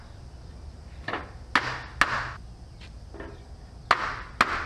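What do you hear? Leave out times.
Hammer blows on a wooden block held against a steel rack frame, knocking apart the frame members whose welds have been ground out.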